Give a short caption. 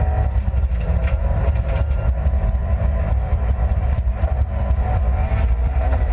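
Honda Civic Type-R rally car's four-cylinder engine heard from inside the cabin at full effort, its pitch rising and falling again and again, over a constant low rumble.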